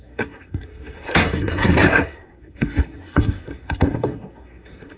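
Hard plastic pieces of a Hot Wheels Super Speed Blastway toy track playset knocking and clicking as they are handled and fitted together: irregular taps, a denser clatter about one to two seconds in, then single clicks.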